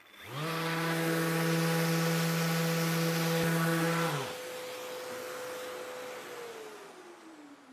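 Festool random orbital sander lightly sanding a veneered plywood board: it spins up, runs with a steady hum, lightens about halfway through, then falls in pitch as it winds down near the end.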